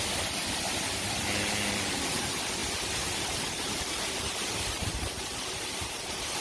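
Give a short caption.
Grain pouring steadily from an automatic rice weighing-and-bagging machine into a mesh bag, with the constant running noise of the processing machinery.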